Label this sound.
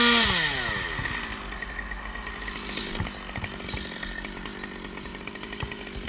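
chainsaw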